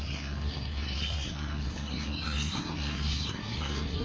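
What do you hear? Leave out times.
Several birds chirping and calling over a steady low rumble of outdoor background noise.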